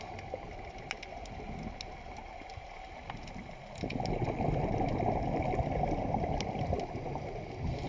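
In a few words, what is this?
scuba bubbles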